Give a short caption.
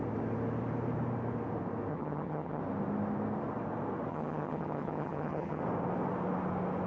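Steady road noise of a car being driven: tyre rumble with a low engine hum that shifts in pitch now and then.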